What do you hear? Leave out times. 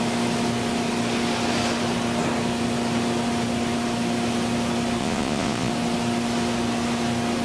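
Industrial machinery running steadily, an electric motor-driven machine in a plastics-processing plant: a constant low hum of several fixed tones over a rushing noise.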